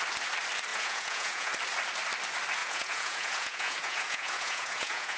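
A large studio audience applauding: many people clapping in a dense, steady wash of applause.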